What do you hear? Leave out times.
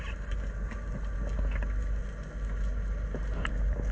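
Underwater sound picked up by a diver's camera.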